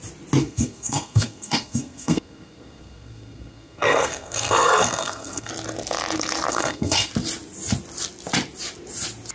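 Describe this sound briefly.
A metal spoon clinking and scraping against a steel bowl of rice flour while ghee is worked in: a run of sharp clicks, a pause.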